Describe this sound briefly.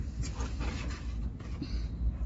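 Low steady rumble inside a parked car.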